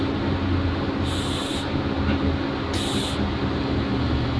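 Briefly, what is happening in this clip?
TIG welding torch, on a Lincoln Square Wave 175, making autogenous tack welds (no filler) joining steel tube to flat bar.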